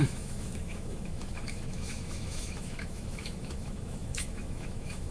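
A man chewing a mouthful of chicken sandwich with his mouth closed, with faint scattered wet clicks of chewing. Just after the start there is one short hum from his throat that falls in pitch.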